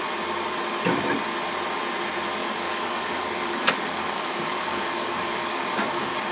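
Steady hum of an Epilog laser engraver's fans and exhaust running idle, with a few light clicks and knocks as the laser carriage and its focus gauge are handled. A sharp click about three and a half seconds in is the loudest.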